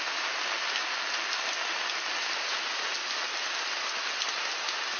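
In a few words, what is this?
rain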